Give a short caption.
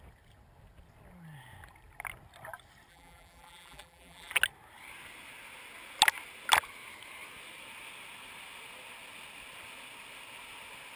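River water heard from a camera held underwater: a muffled churn with scattered small clicks and knocks as people wade through the pool.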